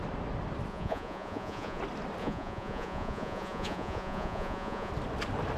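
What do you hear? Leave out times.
Rushing river water and waves around a moving canoe, with wind buffeting the microphone.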